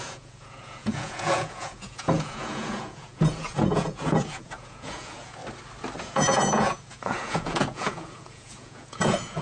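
Plywood parts rubbing, scraping and knocking as a wooden sled is slid and pushed into its slot, with a louder squeaky scrape about six seconds in.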